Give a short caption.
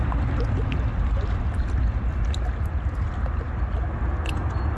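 Small lake waves lapping and splashing against shoreline rocks, a steady watery wash with small clicks and splashes.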